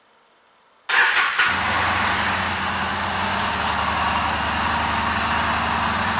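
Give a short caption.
2014 Yamaha Bolt's air-cooled V-twin.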